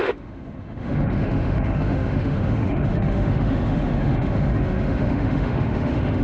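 Bulldozer diesel engine heard from inside the cab, jumping much louder about a second in and then running steadily with a deep drone.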